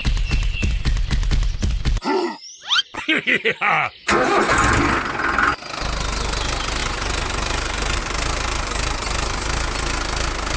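Tractor engine starting: a rumbling, knocking start, a few seconds of broken sputtering, then from about six seconds in a steady run that cuts off suddenly near the end.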